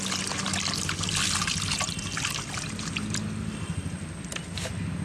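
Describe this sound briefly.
Water splashing and trickling in a stainless steel bowl as flour-coated pieces of fish are rinsed by hand.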